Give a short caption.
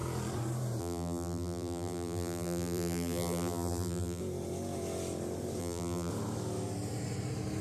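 Several dirt-track race cars running at speed around the oval, a loud steady mix of engines whose pitch rises and falls as the cars go through the turns.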